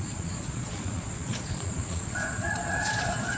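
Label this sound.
rooster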